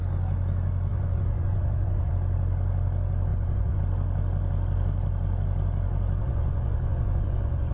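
Truck engine idling steadily, creeping forward at low speed to take up the slack in a tow strap.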